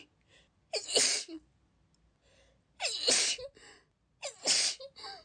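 A woman sneezing three times in a row, about one and a half to two seconds apart. Each sneeze starts with a short voiced gasp and ends in a sharp blast.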